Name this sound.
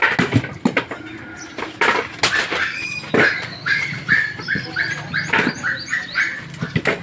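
coconuts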